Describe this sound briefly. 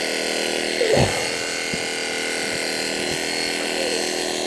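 Cordless electric sheep-shearing handpiece running steadily with an even motor whine as it cuts through the wool of a Texel ram.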